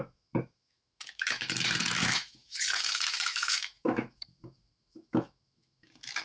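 A deck of tarot cards being handled and shuffled. A few light taps come first, then two long rustling bursts of the cards sliding against each other, and a shorter burst near the end.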